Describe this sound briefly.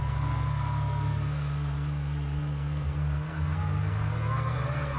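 Swollen mountain stream rushing loudly over stones.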